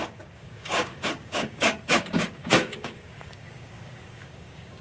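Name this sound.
knocks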